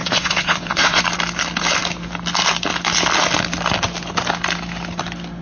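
Plastic wrapper of a 2018 Score football card hanger pack being torn open and crinkled, a quick run of sharp crackles and rustles that dies down near the end.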